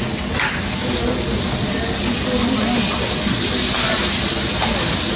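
Thick wagyu steaks sizzling on a teppanyaki griddle, a steady hiss, with a couple of sharp clicks of a metal utensil against the griddle, the loudest about three and a half seconds in.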